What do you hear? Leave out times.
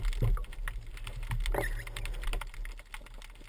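Underwater sound picked up by a camera in a waterproof housing.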